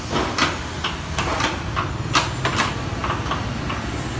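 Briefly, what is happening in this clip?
Metal-framed glass sliding door panel being handled and slid in its frame: scattered knocks and rattles of the frame, with a few short scrapes, over a steady low background rumble.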